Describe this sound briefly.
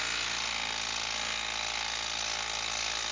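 Makita 12-volt brushed impact driver hammering steadily under load as it backs a lag screw out of a wood block.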